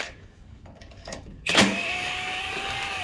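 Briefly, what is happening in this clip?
Bauer 20V cordless drill spinning a 5/16-inch deep-well socket in two runs, each a steady motor whine.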